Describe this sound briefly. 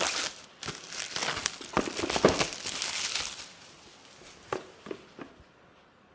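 A small cardboard box being opened by hand.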